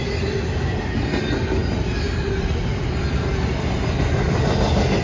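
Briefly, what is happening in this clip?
Double-stack intermodal container cars of a freight train rolling steadily past: a loud, continuous rumble of steel wheels on rail with a high-pitched wheel squeal over it.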